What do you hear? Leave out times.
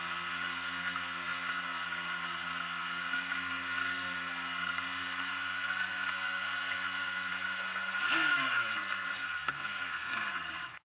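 Superkart's two-stroke engine running with the kart standing still: a steady fast idle.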